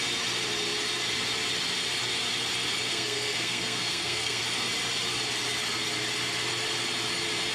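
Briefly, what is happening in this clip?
Shopsmith Mark V 520 motor driving its bandsaw, the blade cutting a circle through a wooden blank, with a steady motor hum throughout. The motor's tone dips lower a couple of times as the cut goes on.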